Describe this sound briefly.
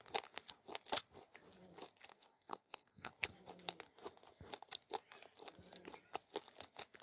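Close-miked crunching and chewing of hard baked clay (mitti cookies and slate pencil pieces) in the mouth: a dense, irregular run of sharp cracks and grinding crunches.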